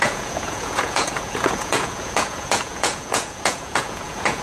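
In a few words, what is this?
wood chopping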